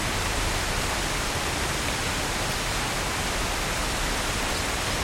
rain in a city park 01
light rain in a city park with trees. MS mic technique.